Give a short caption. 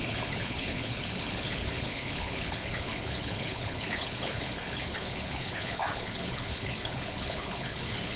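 Vintage Candy 133 front-loading washing machine in its rinse: water running into the drum and sloshing around the tumbling laundry, faint and steady.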